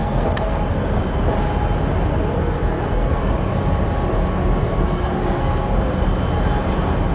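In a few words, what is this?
container ship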